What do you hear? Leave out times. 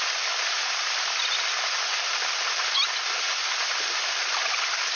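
Small waterfall pouring into a rocky pool: a steady, even rush of falling water.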